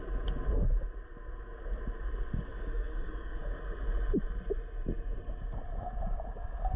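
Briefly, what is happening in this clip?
Underwater sound through a camera housing: a steady hum with gurgling water and bubbles, and a couple of brief knocks early on.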